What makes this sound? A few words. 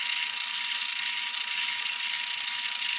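spray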